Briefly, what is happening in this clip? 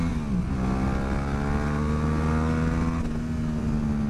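Yamaha XSR700's parallel-twin engine pulling hard under acceleration.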